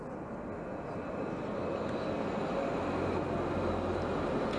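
Alstom Citadis light-rail tram drawing up and passing close by. Its wheels on the rails give a steady rumble that grows louder as it comes alongside, and a low hum joins in over the second half.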